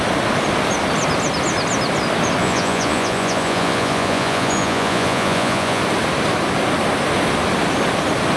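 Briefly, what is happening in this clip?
Steady rush of flowing water, an even noise at a constant level.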